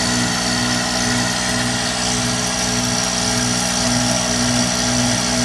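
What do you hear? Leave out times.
Paulimot F207 bench milling machine running.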